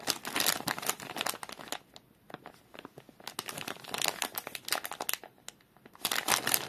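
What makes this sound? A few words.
plastic bag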